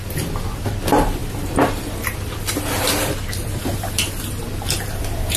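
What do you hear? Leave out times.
A metal spoon clinks and scrapes against a small metal frying pan and plates as food is served.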